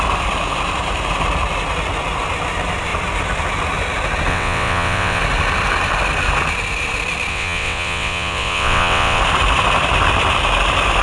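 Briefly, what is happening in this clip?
Battery-powered toy train engines running, their small electric motors making a steady whir.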